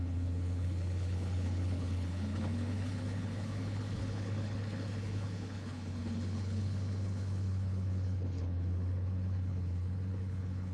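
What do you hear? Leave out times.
Heavy diesel earthmoving machinery running, a loud steady low engine drone.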